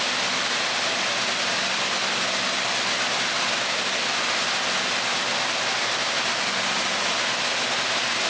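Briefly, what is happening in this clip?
Steady, even hiss of background noise with a faint low hum underneath; no separate brushstrokes stand out.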